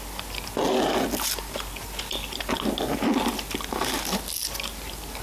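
Close-miked eating sounds: chewing a mouthful of chocolate-almond cake, with a louder burst about a second in, then more chewing mixed with a few sharp clicks of a fork in the desserts.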